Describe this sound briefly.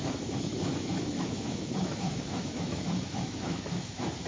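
Steam train with steam hissing.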